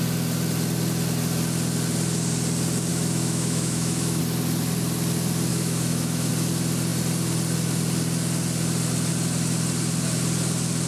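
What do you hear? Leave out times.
Steady drone of a 1958 Cessna 172's Continental O-300 six-cylinder engine and propeller at constant cruise power, heard inside the cabin, with an even hiss of rushing air over it.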